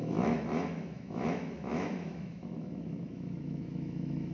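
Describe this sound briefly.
Benelli TNT 250 motorcycle engine running through an aftermarket racing slip-on exhaust, idling steadily, with three sets of quick throttle blips of two to four revs each.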